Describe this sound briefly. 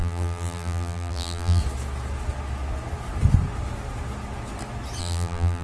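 Paper and thin card rustling as an iPad's documentation sleeve and leaflets are handled, in a few short, faint brushes.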